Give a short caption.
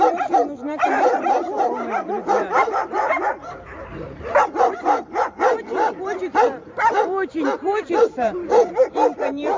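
Many dogs barking at once in an unbroken, overlapping chorus.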